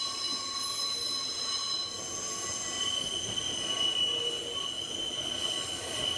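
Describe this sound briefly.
Nankai Tenkū sightseeing train running, heard from its open-air observation deck, with the rumble of the running gear and wheels squealing.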